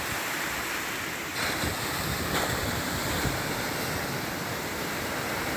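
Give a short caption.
Wind buffeting the microphone over surf washing onto a beach: a steady, loud rushing noise heaviest in the low end.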